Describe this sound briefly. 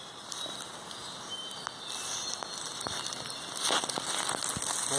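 Footsteps crunching through dry leaf litter.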